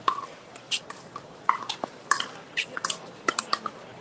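Sharp pops of pickleball paddles striking the hollow plastic ball, about a dozen in quick, irregular succession as in a rally.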